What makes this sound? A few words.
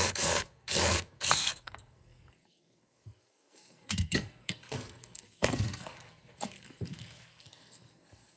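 cordless drill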